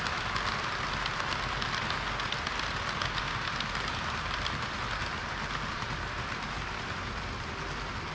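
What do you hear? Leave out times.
HO-scale model trains rolling over sectional roadbed track.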